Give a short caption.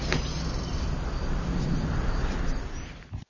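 Outdoor ambience from a film soundtrack: a steady hiss over a low rumble.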